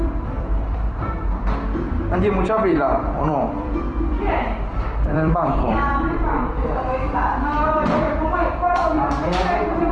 Cra., Medellín, Antioquia, Colombia - Cita odontológica
Descripción
Sonido tónico: Agua fluyendo, música de ambiente
Señal sonora: Utensilio dental, intervención odontólogo
Micrófono dinámico (Celular)
Altura 1 metro
Duración 3:11
Grabado por Daniel Zuluaga y Luis Miguel Henao